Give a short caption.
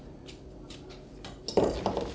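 Grooming scissors snipping through an Airedale Terrier's wiry coat: short, sharp snips at an irregular pace, over a steady low hum.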